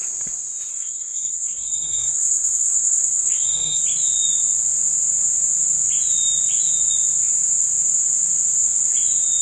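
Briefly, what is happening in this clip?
A steady, high-pitched insect chorus drones on without a break.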